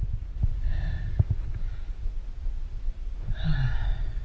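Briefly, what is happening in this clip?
A rock climber's breathing while climbing.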